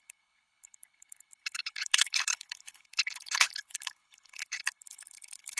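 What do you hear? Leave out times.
Handling noise from a small CRT TV's plastic casing.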